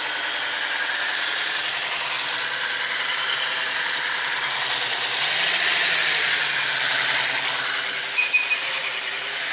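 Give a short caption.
Electric hand mixer running with its whisk beaters in a bowl of dough, beating in flour and baking powder until the mix is smooth.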